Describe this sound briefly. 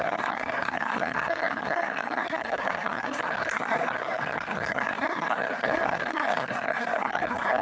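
Air-mix lottery draw machine running: a steady rush of air with many plastic lottery balls clattering against the clear acrylic chamber as they are mixed.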